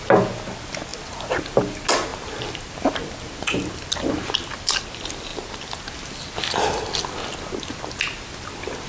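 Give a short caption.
Close-up eating sounds of konkonte (cassava dough) with peanut soup and chicken eaten by hand: chewing and biting, with irregular sharp smacks and clicks.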